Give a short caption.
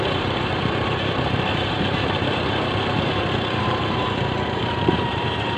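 Small motorcycle engine running steadily while riding along a road, with a constant hum and rushing road and wind noise.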